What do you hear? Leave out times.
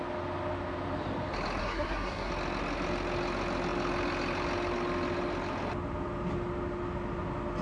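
Diesel harvest machinery, a combine and farm tractors, running steadily with a constant engine hum. The sound changes abruptly several times where separate clips are cut together.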